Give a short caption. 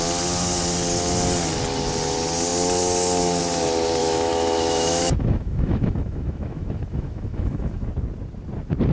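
Small digger's engine running steadily.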